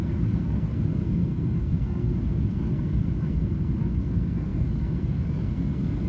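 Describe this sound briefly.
Cabin noise inside a Boeing 737-700 on final approach, heard at a window seat over the wing: a steady low rumble of airflow and CFM56-7B engines at approach power, with a faint steady whine from the engines.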